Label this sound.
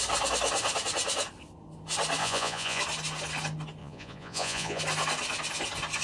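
spray bottle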